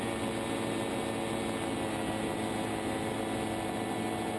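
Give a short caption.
Nano trike powered hang glider's JPX 320 engine and pusher propeller running steadily in flight, a constant engine note over a rushing noise.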